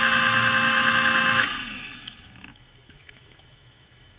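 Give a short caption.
Underwater diver propulsion scooter's electric motor whining steadily through the GoPro housing, switched on and off.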